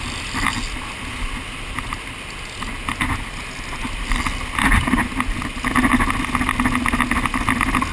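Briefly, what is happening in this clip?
Fast river current rushing steadily over stones.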